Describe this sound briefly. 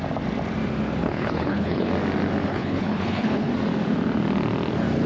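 Small single-cylinder four-stroke Honda motorcycle engine running steadily as the bike rides along, with wind rush over the microphone.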